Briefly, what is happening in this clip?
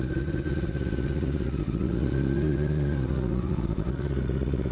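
Honda CBR600F4's inline-four engine running.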